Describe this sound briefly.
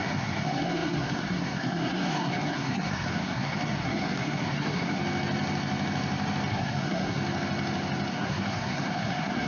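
Case 530CK tractor-backhoe's engine running at a steady speed while the backhoe boom and bucket are worked.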